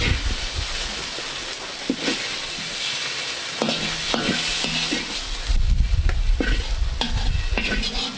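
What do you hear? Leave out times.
Vegetables sizzling in hot oil in a metal wok while a metal spatula stirs and scrapes them around, with scrapes and clinks of the spatula against the pan.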